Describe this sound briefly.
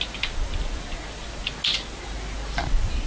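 Computer keyboard being typed: a run of light key taps.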